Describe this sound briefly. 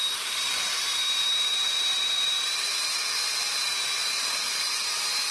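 Electric hand mixer running steadily, its twin beaters whipping a thin liquid into froth.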